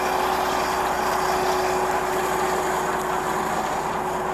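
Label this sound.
truck engine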